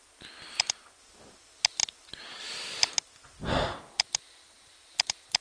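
Sharp clicks of a computer mouse, mostly in press-and-release pairs, about six times at intervals of roughly a second. A breath is exhaled close to the microphone a little past the middle.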